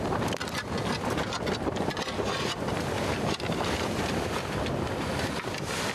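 Wind buffeting the microphone: a steady rushing rumble, broken by scattered rustles and knocks.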